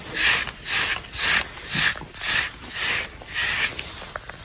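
A grooming brush swept repeatedly over a horse's shedding coat, in short, even strokes about two a second.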